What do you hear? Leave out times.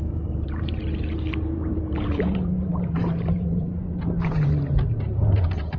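A boat motor running with a steady hum.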